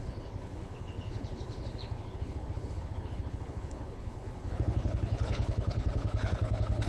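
A small engine running with a steady, rapid beat, getting clearly louder about four and a half seconds in.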